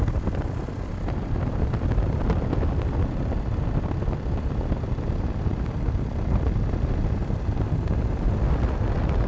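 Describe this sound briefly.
Wind rushing over the microphone of a moving vehicle, over the steady running noise of the vehicle on the road.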